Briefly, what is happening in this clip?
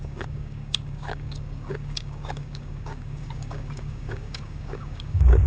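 Close-up chewing of a mouthful of food, with many small wet mouth clicks and smacks.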